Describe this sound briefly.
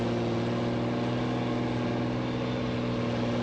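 M113 B armoured personnel carrier's engine running steadily under load.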